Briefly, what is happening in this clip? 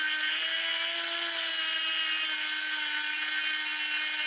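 Hand-held rotary tool with a small grinding stone grinding a steel knife blade: a steady motor whine whose pitch wavers slightly as the stone is worked against the metal, over a grinding hiss.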